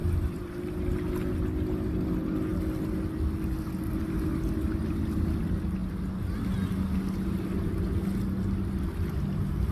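Motorboat engine humming steadily out on the water, with small waves lapping at a sandy shore.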